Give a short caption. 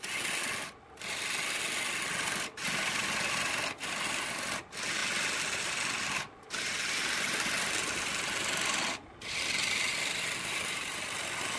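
A turning tool cutting into a wooden vase blank spinning on a wood lathe: a continuous scraping hiss as shavings are peeled off, broken by about a dozen short breaks in the cutting.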